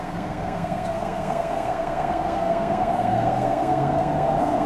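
MTR Ma On Shan Line C-Train (SP1950 electric multiple unit) running, heard from inside the car as it picks up speed after a station stop. The running noise grows steadily louder, with low tones creeping up in pitch.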